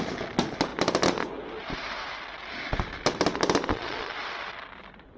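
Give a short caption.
Aerial fireworks display: shells bursting in quick succession, sharp bangs over a continuous crackle.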